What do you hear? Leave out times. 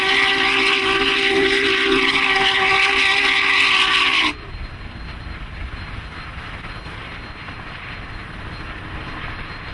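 Union Pacific 844's steam locomotive whistle, a chord of several notes, sounding the grade-crossing signal: two long blasts, a short one and a final long blast. A steady low rumble from the passing locomotive runs underneath before and after.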